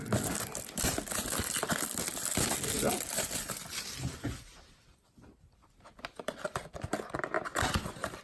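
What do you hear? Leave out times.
Cardboard trading-card blaster box and its wrapping being torn open and the foil card packs pulled out: irregular crinkling, rustling and tearing.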